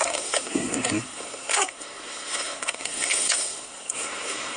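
Small sharp metal clicks and taps from the chrome head and lens assembly of a 1960s flashlight being handled and fitted together. The loudest click comes about one and a half seconds in, and two more come close together just after three seconds.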